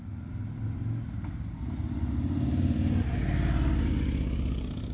Sound effects > Vehicles
VEHMoto-Samsung Galaxy Smartphone Motorcycle, Pass By Nicholas Judy TDC
A motorcycle passing by.